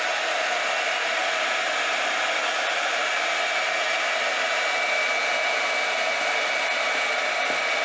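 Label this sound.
hot-air blower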